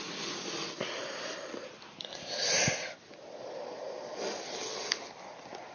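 Rustling and scraping of a homemade cardboard and duct-tape mask being pulled down over the head, with a few light clicks and a louder rush of rustle or breath about two and a half seconds in.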